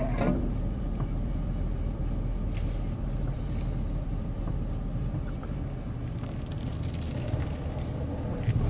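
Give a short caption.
Chevrolet Silverado pickup running at low speed as it backs slowly out of a garage, heard from inside the cab as a steady low rumble.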